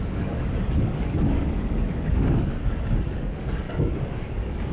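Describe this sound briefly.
New York City subway train running on the rails, heard from inside the car.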